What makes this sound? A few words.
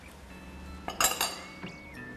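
kitchen utensils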